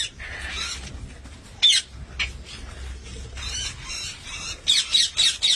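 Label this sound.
parakeet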